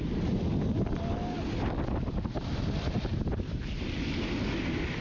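Wind buffeting the microphone of a pole-mounted camera on a snowboard ride down a groomed slope, a steady low rumble. From about four seconds in, the board's edge hisses over the snow in a carved turn.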